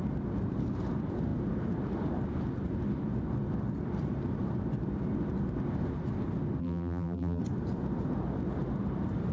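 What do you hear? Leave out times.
Steady low rumble inside the passenger cabin of an N700 series Shinkansen running at high speed.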